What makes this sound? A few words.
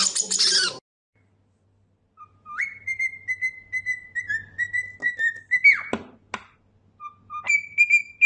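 parrot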